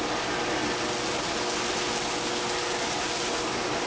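Drill press running with its twist bit boring slowly through a wine cork, fed slowly so the cork doesn't tear, then drawn back out near the end. A steady whir of dust extraction runs underneath.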